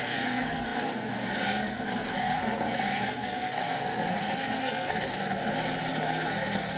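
Bearfoot monster truck's engine running fairly steadily as the truck drives slowly around the dirt course.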